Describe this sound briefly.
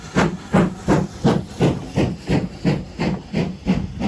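BR Standard Class 5 steam locomotive 73156 passing under steam with a steady, rapid chuff of exhaust beats.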